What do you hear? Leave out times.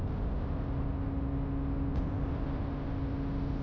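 Steady driving sound of a vehicle on the road: a constant low engine hum with tyre and road noise. Oncoming traffic passes.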